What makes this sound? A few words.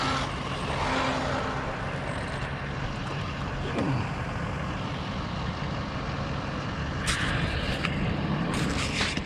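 RC car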